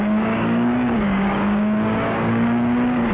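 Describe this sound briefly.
Renault Clio III Cup race car's 2.0-litre four-cylinder engine, heard from inside the cockpit, pulling hard away from the race start.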